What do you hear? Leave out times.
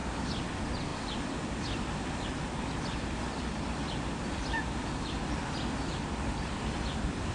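Eurasian coot chicks peeping.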